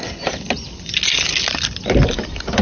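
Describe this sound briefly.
Handling noises: a sharp click.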